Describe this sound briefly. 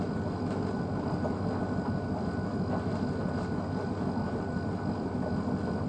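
Blomberg WNF9448 front-loading washing machine in its main wash, the drum turning a wet load of bedding: a steady churning drone with a faint high whine.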